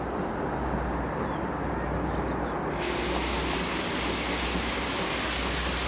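Steam locomotive C58 239 approaching while working hard: a steady low rumble, joined about halfway through by a loud, even hiss that stops abruptly at the end.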